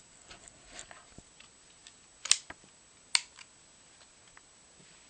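Light plastic handling and rustling, then two sharp clicks a little under a second apart, about two and a half seconds in: a netbook battery pack being pushed into its bay on the underside of an Asus Eee PC 1005HA and snapping into its latches.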